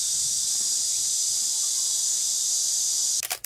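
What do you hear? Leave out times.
Steady, loud chorus of insects buzzing.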